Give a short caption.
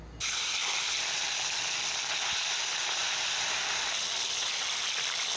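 Rohu fish steaks, rubbed with turmeric and salt, sizzling loudly in hot oil in a steel wok.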